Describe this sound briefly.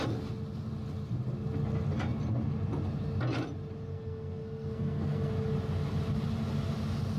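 Hitachi Zaxis 210F amphibious excavator's diesel engine running steadily under working load as it digs mud. Occasional sharp clanks and knocks come from the machine at uneven intervals.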